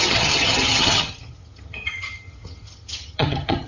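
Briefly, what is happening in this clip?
Hands working plastic engine-bay parts off an Audi S4's intake: rubbing and scraping with scattered clicks and knocks, and a cordless driver run briefly on the engine-cover fasteners.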